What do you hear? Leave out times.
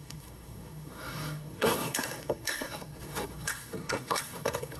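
Steel Allen key clicking and scraping against a motorcycle's motor-mount bolt and frame as it is worked into the bolt head: a scatter of sharp, irregular metallic clicks, over a steady low hum.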